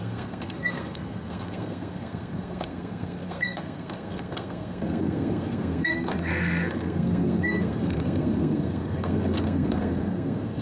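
Craft knife trimming aluminum screen mesh along a pine frame: a few sharp metallic ticks with a short ping as the blade cuts through the screen wires, between faint scraping. From about halfway through, the rustle of the cut mesh strip being handled and pulled away.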